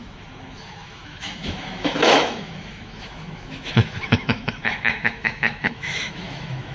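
A person snickering: a quick run of about ten short laughing pulses, five or six a second, about halfway through. It is preceded by one short, loud hissing burst about two seconds in.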